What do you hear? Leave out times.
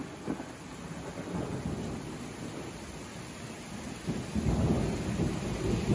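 Heavy summer rain falling steadily.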